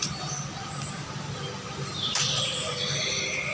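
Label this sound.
forest ambience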